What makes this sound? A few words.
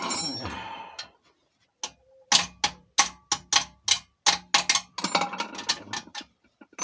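ratchet wrench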